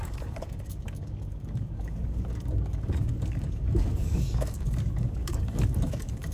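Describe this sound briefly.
Car driving slowly over a rocky dirt track, heard from inside the cabin: a steady low rumble of engine and tyres with frequent knocks and rattles as the wheels roll over loose stones.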